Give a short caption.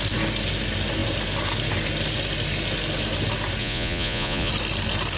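Kitchen tap running steadily into a stainless steel sink, the stream splashing over dried sorghum leaves as they are rinsed and rubbed by hand.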